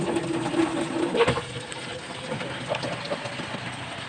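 A motor running with a steady hum. A few soft clicks come about one and a half seconds in.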